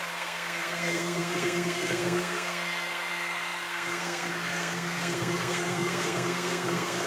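Hand-held stick blender running at a steady pitch, blending soap batter in a plastic container.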